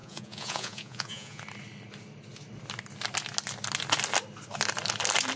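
Plastic sachets of washing powder crinkling and rustling as they are handled, in irregular crackly bursts that grow busier in the last few seconds.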